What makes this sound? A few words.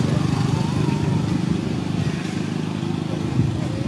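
engine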